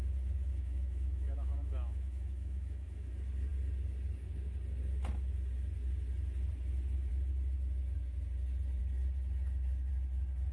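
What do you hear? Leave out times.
A 2005 Ford Mustang GT's 4.6-litre V8 idling: a steady, deep, low rumble.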